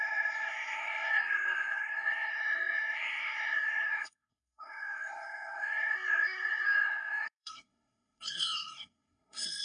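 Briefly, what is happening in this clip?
A cat meowing.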